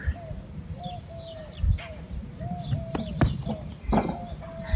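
Birds calling in the background, short notes repeated over and over, with one sharp click a little after three seconds.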